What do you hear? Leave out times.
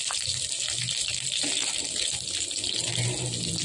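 Chicken pieces frying in butter in a wok: a steady sizzle with fine crackling.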